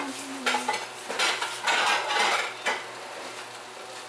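Plates and dishes clattering and clinking as they are taken out and set down, a burst of knocks in the first three seconds. Under it, the stir-fry sizzles faintly in its covered pan.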